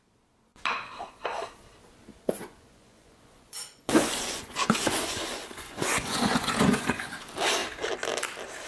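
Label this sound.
dishes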